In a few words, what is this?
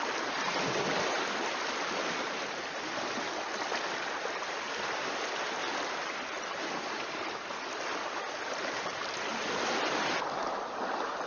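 waves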